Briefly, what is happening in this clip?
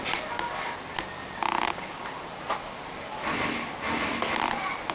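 Shiba Inus growling in play as they pull against each other on a cloth tug toy, in irregular bursts.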